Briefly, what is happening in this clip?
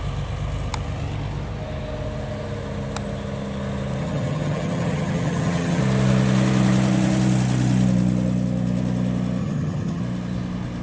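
Two classic cars drive past one after the other, each growing louder as it passes and fading as it pulls away.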